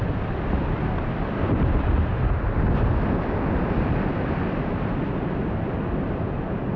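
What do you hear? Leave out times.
Rushing whitewater of a river rapid heard from an open canoe, with wind buffeting the action camera's microphone.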